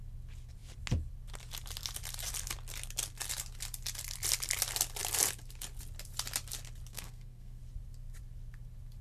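A Topps Chrome jumbo pack's wrapper crinkling and tearing as it is ripped open by hand, loudest about halfway through and dying away near the end. It is preceded by a soft knock about half a second in, over a steady low hum.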